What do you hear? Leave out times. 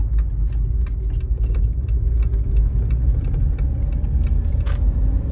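Steady low rumble of road and engine noise heard from inside a moving car's cabin, with a few faint clicks.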